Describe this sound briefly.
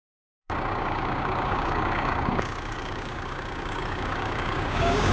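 Tower ladder fire truck's engine and aerial hydraulics running.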